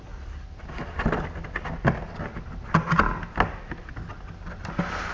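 Cardboard box being handled and turned over by hand: irregular taps, knocks and rustles, with a short scraping slide about four and a half seconds in.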